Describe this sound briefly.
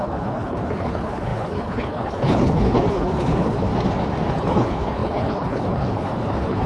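Electric commuter train running at speed, heard from inside the carriage.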